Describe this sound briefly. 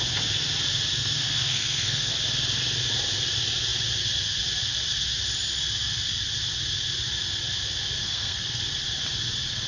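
Steady chorus of insects, a continuous high drone, over a low rumble.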